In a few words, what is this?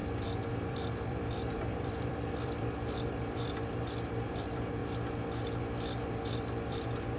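ratchet wrench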